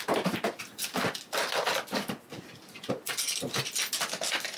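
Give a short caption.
Makeup products and plastic cases being picked up and set down on a vanity countertop.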